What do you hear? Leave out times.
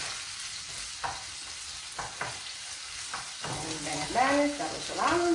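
Sliced artichokes sizzling in a frying pan while a wooden spoon stirs them, clacking against the pan.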